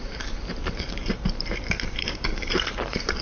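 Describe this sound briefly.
Close-miked chewing of a mouthful of soft chocolate layer cake: irregular wet mouth clicks and smacks.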